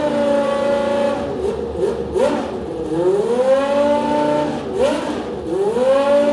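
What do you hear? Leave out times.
Toyota TS010's naturally aspirated 3.5-litre V10 racing engine warming up, the throttle blipped again and again so the revs rise sharply and drop back.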